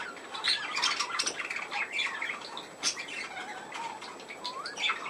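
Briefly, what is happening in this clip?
Budgerigars chattering with quick chirps and warbling, and wings fluttering as birds land and take off.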